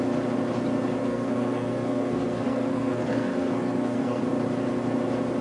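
Steady mechanical hum: a low drone made of several held tones over a light hiss, even in level with no starts or stops.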